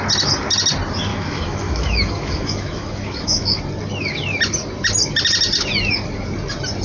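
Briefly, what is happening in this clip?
Waxbills giving many short, high chirps.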